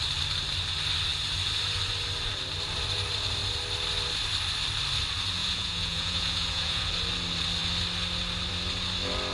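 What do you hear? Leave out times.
BMW E30 318iS's 1.8-litre four-cylinder engine driven hard.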